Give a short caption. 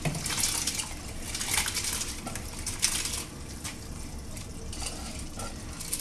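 Water poured from a steel tumbler into an aluminium pot of hot water, in several separate pours.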